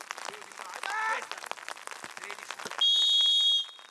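A training whistle blown once, a steady shrill blast of under a second near the end, the loudest sound here. Behind it are players' shouts and a football being kicked about on wet grass.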